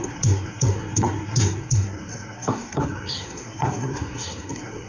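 Stone pestle pounding a piece of fresh ginger coarsely in a stone mortar: sharp knocks two to three times a second, thinning to a few scattered strikes and stopping about four seconds in.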